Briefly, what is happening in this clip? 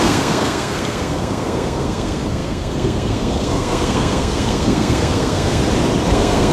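Big ocean waves breaking and washing up a steep beach.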